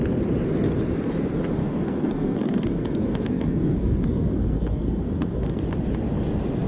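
Wind noise on the microphone over the steady wash of sea surf, with a few faint clicks in the middle.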